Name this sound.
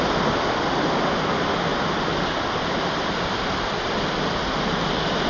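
waves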